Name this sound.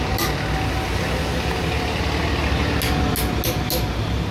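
metal tapping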